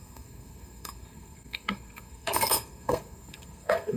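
A metal spoon clinking and scraping against a plastic food processor bowl while stirring salsa: a few light clicks, then one longer scrape about halfway through. Near the end the processor lid is set back on the bowl with a sharp click.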